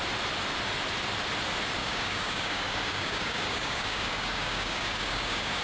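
Steady, even hiss of the recording's background noise, with no other sound standing out.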